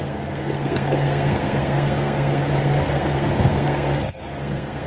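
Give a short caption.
Loose glitter being tapped and shaken into a small plastic container.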